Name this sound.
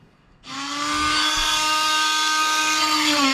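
rotary tool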